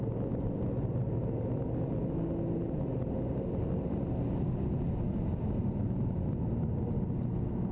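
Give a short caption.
Porsche 911 Turbo (997)'s twin-turbo flat-six heard from inside the cabin at track speed, under a steady loud rush of road and tyre noise. The engine note rises several times as the car accelerates.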